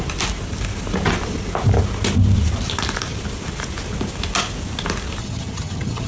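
Hands crushing and crumbling lumps of reformed pink gym chalk: faint, scattered crunches and small pieces pattering down, with a duller thump about two seconds in.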